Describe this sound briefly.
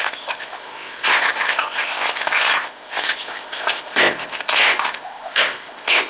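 Hatchet splitting thin kindling on a wooden chopping block: a few single sharp strikes.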